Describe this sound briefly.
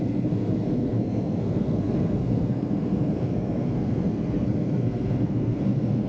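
Steady jet engine and rushing-air noise inside a Boeing airliner's passenger cabin during the climb after takeoff.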